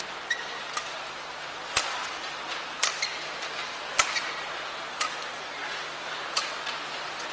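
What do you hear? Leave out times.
Badminton rally.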